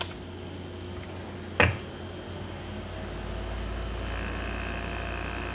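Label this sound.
space heater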